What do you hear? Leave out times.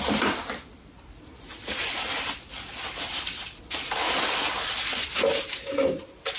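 Wrapping rustling and crinkling in hands, in stretches with short pauses, as a packaged wooden snowflake decoration is unwrapped.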